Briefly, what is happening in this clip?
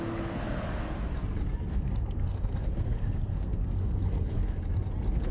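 A four-wheel-drive SUV approaching on a gravel road.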